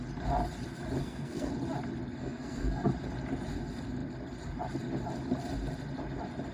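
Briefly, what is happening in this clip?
Windsurf board, a Starboard 104-litre with a weed fin, sailing over open water: a steady rush of water and wind, with a few sharp slaps of the board on chop.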